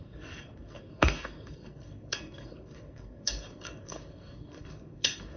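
Close-miked eating of a salad: quiet chewing, with about six sharp clicks as a metal fork picks and taps in a clear plastic salad container, the loudest about a second in.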